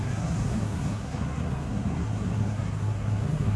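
A steady low motor hum holding a few constant low tones, unchanged throughout.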